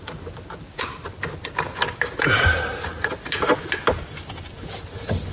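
Light metal clicks and taps as the two halves of a Peerless 100 differential housing are pressed together over the spider gears and the unit is handled on its axle shafts, with a short scrape about two and a half seconds in; the sharpest clicks come about one and three and a half seconds in.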